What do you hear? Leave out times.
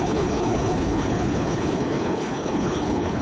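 R68A subway car running through a tunnel, a steady loud rumble of wheels on rail with a few sharp clicks.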